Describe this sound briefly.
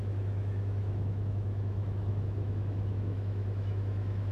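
Car ferry's engines running with a loud, steady low drone.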